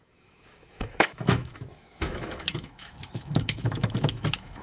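Clicks and knocks of a door's lever handle and latch being worked as the door is opened, starting about a second in after a near-silent moment.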